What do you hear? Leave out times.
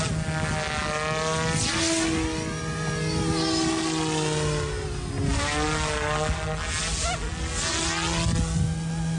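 YXZNRC F280 flybarless RC helicopter in flight: its brushless direct-drive main and tail motors and rotors whining steadily. The pitch sweeps up and down several times as it flies past.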